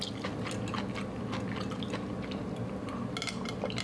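Close-miked drinking: water sipped and swallowed from a glass, with small clicks of the glass.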